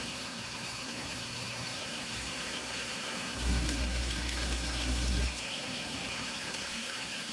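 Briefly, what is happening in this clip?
Electric fish-skinning machine running with a steady motor hum.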